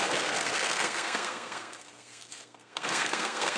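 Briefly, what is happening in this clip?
Plastic packet of dry chow mein noodles crinkling and rustling as the noodles are shaken out into a pot of boiling water.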